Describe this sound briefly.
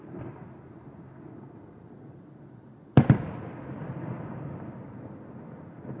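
Aerial firework shells bursting: about fourteen sharp bangs at irregular intervals, some in quick pairs and one quick triple, each trailed by a lingering rumble.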